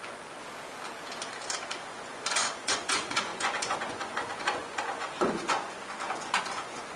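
Small metal hardware clicking and ticking as a lock washer and nut are fitted onto a bolt and spun on by hand, in an irregular run of light clicks starting about two seconds in, with one duller knock partway through.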